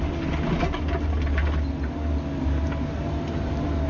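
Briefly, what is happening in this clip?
Bobcat E45 compact excavator digging in rocky ground, heard from the operator's seat: its diesel engine runs steadily under load with a steady whine from the hydraulics. Over it the bucket scrapes and clanks against rock and stone again and again.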